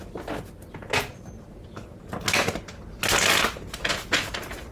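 Tarot cards being shuffled by hand: a few short papery rustles, with a longer burst of shuffling about three seconds in.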